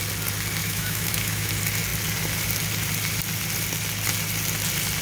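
Steaks sizzling steadily on a hot grill, with a steady low hum underneath.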